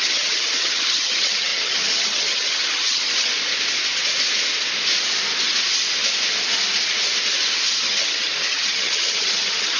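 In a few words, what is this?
packing machine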